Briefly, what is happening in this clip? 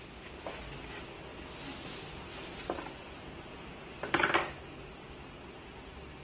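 Grooming shears snipping through a Pomeranian's coat in short, crisp cuts, over a steady low hum.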